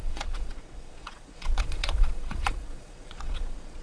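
Computer keyboard keystrokes: a name typed in short, irregular runs of clicks, with a dull low thud under the louder runs.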